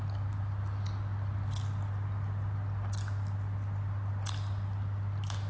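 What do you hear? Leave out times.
Close mouth sounds of someone eating poori with potato curry by hand: chewing with scattered wet clicks and smacks at irregular intervals. A steady low hum runs underneath throughout.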